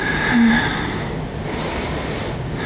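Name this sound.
breathing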